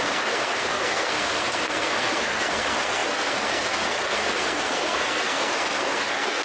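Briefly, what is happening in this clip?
Forest stream running steadily.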